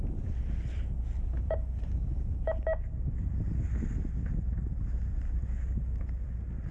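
Steady low rumble of a fishing boat at sea, with wind buffeting the microphone, and a few brief light metallic clicks about one and a half and two and a half seconds in.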